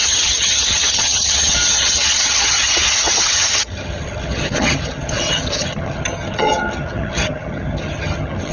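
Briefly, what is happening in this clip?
Chicken breasts searing in a hot pan.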